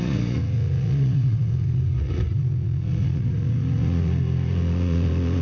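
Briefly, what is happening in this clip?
Sportbike engine heard from onboard while ridden hard.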